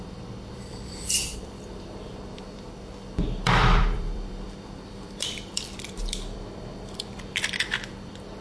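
A raw egg cracked with one sharp knock against a glass mixing bowl about three and a half seconds in, followed by a run of small clicks and crackles as the shell is pulled apart and the egg drops into the milk. A brief soft hiss comes about a second in, as sugar is poured into the milk.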